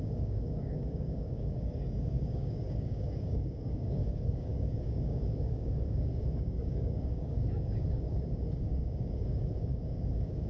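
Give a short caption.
Steady low rumble inside the cabin of a McDonnell Douglas MD-88 airliner descending on approach: airflow over the fuselage and the jet's rear-mounted Pratt & Whitney JT8D engines, with a faint high whine held above it.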